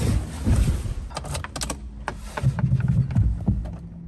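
Car keys jingling and clicking in the hand and in the ignition of a Smart Forfour as the ignition is switched on, a quick run of sharp clicks followed by a few low thuds.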